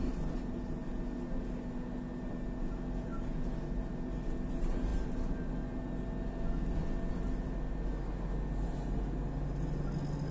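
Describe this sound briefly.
Cabin sound of an Isuzu Novociti Life midibus driving: a steady diesel engine drone over road rumble.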